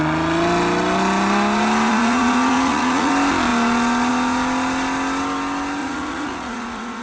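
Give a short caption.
BMW 340i's B58 turbocharged 3.0-litre straight-six accelerating through the gears, heard at the exhaust tip through a catless 4.5-inch downpipe and the M Performance cat-back exhaust.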